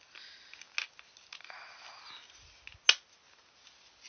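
Blu-ray discs handled in a plastic multi-disc case: a few sharp clicks as discs snap on and off the centre hubs, the loudest just after three seconds in, with a short scraping slide of disc against plastic around two seconds.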